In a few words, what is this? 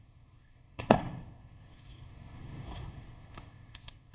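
BB gun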